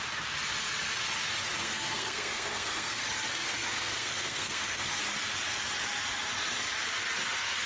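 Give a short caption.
Märklin 3054 BR 103 HO model electric locomotive running on C-track pulling a rake of passenger cars: a steady whirring hiss of the motor and wheels on the rails.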